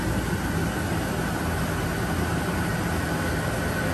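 Steady machine-shop background noise: a low hum and rush of running machinery, with a faint high whine that grows a little stronger near the end.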